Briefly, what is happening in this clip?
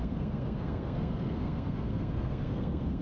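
Motorcycle on the move at a steady pace: the engine running constantly under a dense rush of noise, with no changes or sudden sounds.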